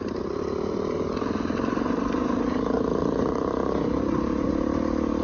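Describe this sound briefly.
Dirt bike engines running on a trail ride.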